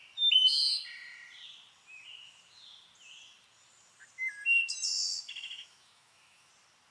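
Wild birds calling in woodland: a string of short chirps and whistles, loudest about half a second in and again around four and a half seconds in, then dying away.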